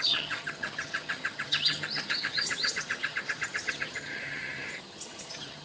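Birds calling: a rapid, even series of short notes, about eight a second, for roughly four and a half seconds, with higher chirps over it, then a brief buzzy call about four and a half seconds in.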